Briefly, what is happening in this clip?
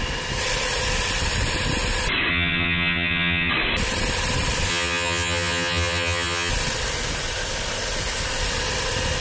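Cylinder boring machine running steadily, its boring bar turning and cutting inside a cylinder bore of a Tata Ace Super engine block: an even mechanical hum with a hiss of cutting. This is slip boring, which opens the bore out to take a slip-fit liner.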